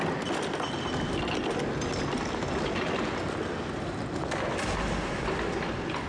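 Room-service cart rattling and clattering as it is wheeled along on its castors, with a low rumble about four and a half seconds in.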